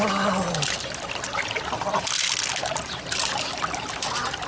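Water trickling and splashing as hands rummage in a wet open mussel shell, with small clicks of beads against the shell and a brief louder splash about halfway through.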